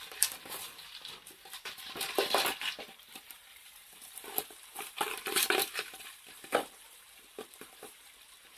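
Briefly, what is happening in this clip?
A dog working a plastic container on paving stones: irregular bouts of scraping, crunching and clattering with sharp clicks, separated by quieter stretches.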